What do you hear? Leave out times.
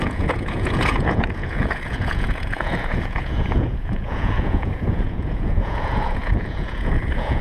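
Wind buffeting the action camera's microphone over the crunch of tyres on gravel and the rattle of a downhill mountain bike running fast down a gravel track.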